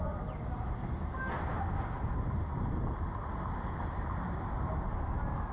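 City street ambience: a steady low rumble of traffic.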